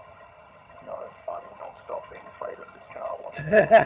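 Speech only: a voice says "No", softer talk follows, and a man laughs loudly near the end.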